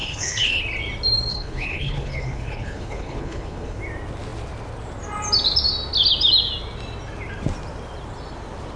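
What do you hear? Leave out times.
Small birds chirping and singing on and off, with short trills, over a steady low outdoor rumble.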